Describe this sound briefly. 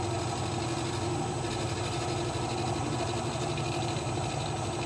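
Vertical milling machine running.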